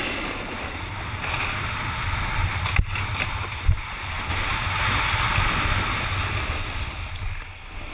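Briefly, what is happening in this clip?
Edges scraping and hissing over groomed snow during a downhill run, over a steady low rumble of wind on the microphone.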